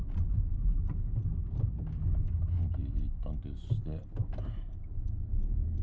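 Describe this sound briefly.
Inside the cabin of a Honda N-VAN kei van, its 660 cc three-cylinder engine running at low revs under way, with a steady low rumble of engine and road noise.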